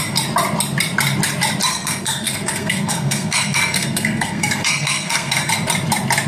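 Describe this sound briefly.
Egg being beaten with a metal spoon in a small ceramic bowl: rapid, uneven clinking of metal against the bowl, over a steady low hum.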